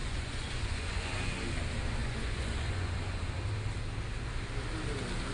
In the convenience store door, Rainy Day, Voice traffic on the street, Voice conversations between young people, Binaural recordings, Zoom H4n+ Soundman OKM II
Yilan County, Taiwan, 5 November, 08:41